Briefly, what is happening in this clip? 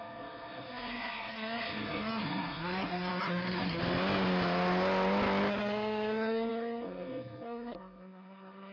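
A small rally hatchback's engine revving hard as it passes close, with tyres squealing and throwing smoke.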